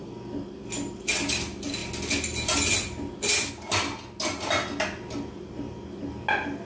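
Metal pots and a spoon clinking and scraping as leftover cooked beans are scooped out of a black pot into a smaller red pot: a string of irregular clinks and scrapes, the loudest about three seconds in.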